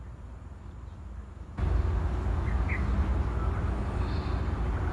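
Water poured from a plastic measuring jug into a hydroponic kit's reservoir, under a steady rushing noise with a low rumble that starts abruptly about two seconds in. A bird chirps briefly in the middle.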